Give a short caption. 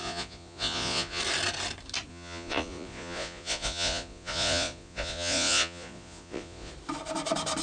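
Softened old glue being scraped off a cello fingerboard with a blade in short separate strokes.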